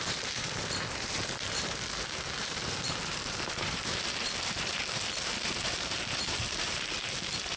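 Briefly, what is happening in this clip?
Steak fillet sizzling as it sears on a hot stone, with the wood fire crackling alongside.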